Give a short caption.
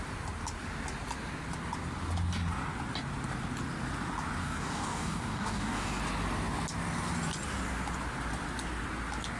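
Road traffic on a busy road, cars passing close by in several swells, with the sharp irregular clip of shod horses' hooves walking on a concrete footpath.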